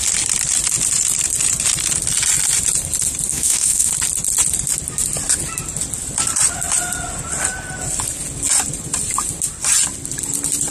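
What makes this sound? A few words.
spoon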